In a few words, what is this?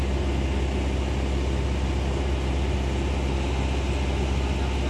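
truck engine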